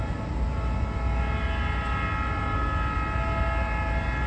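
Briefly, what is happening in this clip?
Freight train's diesel locomotive approaching with a heavy low rumble.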